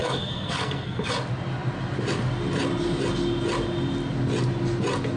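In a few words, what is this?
scraping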